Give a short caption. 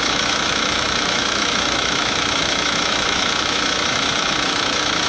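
Gasoline engine running on jet fuel instead of gasoline, a steady mechanical running sound.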